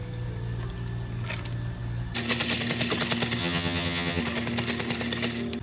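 Ice cubes clattering rapidly against a plastic cup as an iced milk drink is stirred with a straw, for about three seconds starting a couple of seconds in. Before it, milk pours faintly over the ice.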